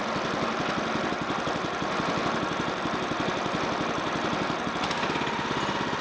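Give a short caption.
Predator single-cylinder gasoline engine on a Harbor Freight portable band sawmill running steadily at low throttle just after its first-ever start, which took four pulls.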